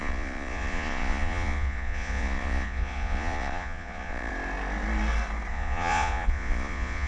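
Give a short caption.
Suzuki RM125 two-stroke dirt bike engine ridden hard, revving up and down repeatedly with the throttle, over heavy low rumble on a helmet-mounted microphone.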